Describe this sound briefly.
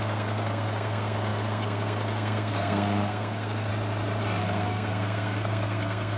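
Stump grinder's 44 hp Kubota diesel engine running hard while the cutter wheel grinds into a stump and throws wood chips.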